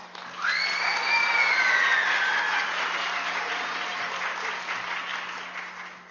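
Audience applauding, starting about half a second in and fading out near the end, with a long high-pitched whoop that rises and then slowly falls.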